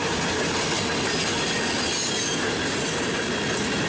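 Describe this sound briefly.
Cars of a mixed freight train rolling past at speed: a steady rumble and clatter of steel wheels on rail, with a steady ringing tone running under it.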